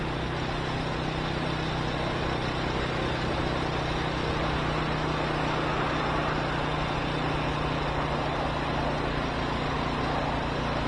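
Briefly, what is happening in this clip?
Motorcycle engine running at a steady, unchanging pitch under a constant rush of wind noise.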